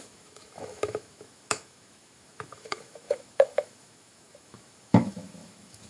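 Scattered light clicks and taps of a clear bottle of isopropyl alcohol and a phone being handled on a table, then one louder knock about four and a half seconds in.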